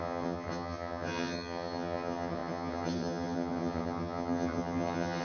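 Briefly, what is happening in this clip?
CSX diesel locomotive passing close at low speed: the engine runs steadily and the wheels clack over rail joints, with brief high wheel squeals.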